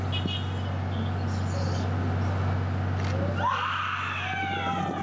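A steady low hum under a haze of noise from the sound system; about three and a half seconds in, a woman's voice breaks into a high, wavering wail of grief, sliding slowly in pitch.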